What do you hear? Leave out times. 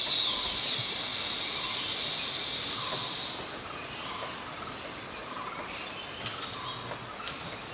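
Forest ambience.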